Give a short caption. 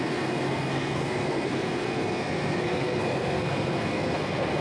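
Jet airliner cabin noise heard from a window seat.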